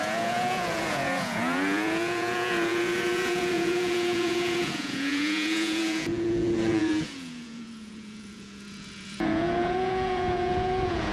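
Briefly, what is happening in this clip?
Polaris XLT 600 two-stroke snowmobile engine in a small off-road buggy, revving up and down again and again as it accelerates and backs off, its pitch sweeping high and low.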